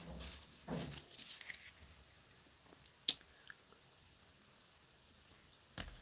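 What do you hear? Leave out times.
Foil Yu-Gi-Oh! booster pack being crinkled and torn open.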